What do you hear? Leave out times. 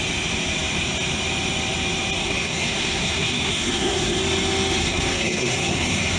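Mazak Quick Turn Nexus 350 CNC lathe powered up and running.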